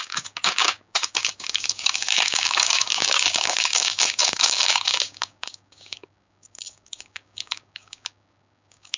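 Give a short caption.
Plastic wrapper of a Snickers bar crinkling and crackling in long spells with short pauses as it is handled and torn open.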